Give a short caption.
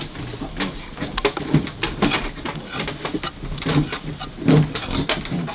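A machete blade scraping and clicking as it peels the skin off a cassava root.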